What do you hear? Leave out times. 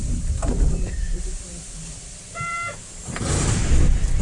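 Enoden electric train standing at a station, with a few sharp clicks.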